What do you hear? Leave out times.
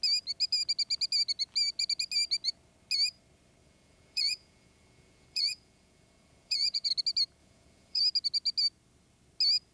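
Killdeer calling.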